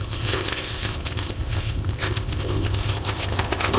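Plastic bubble wrap crinkling and crackling as it is unrolled by hand, in a continuous run of small crackles with a louder crackle near the end.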